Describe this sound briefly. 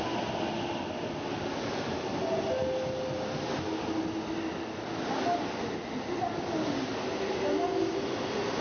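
A JR East E233-5000 series electric train departing the platform.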